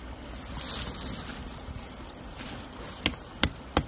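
Knife blade scraping into the cut in a small tree trunk, then quick hacking strikes of the knife into the wood, about three a second, starting a little past three seconds in.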